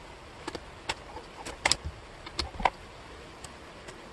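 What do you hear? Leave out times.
Small wooden jigsaw puzzle pieces clicking against each other and the tabletop as hands pick up, sort and fit them: irregular light taps.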